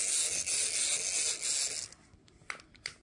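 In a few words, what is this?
toy motor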